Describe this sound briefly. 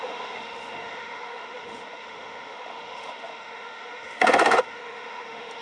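Aircraft engines running with a steady whine.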